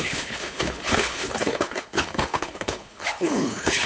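Large cardboard boxes being shifted and handled, a run of short knocks and rustles.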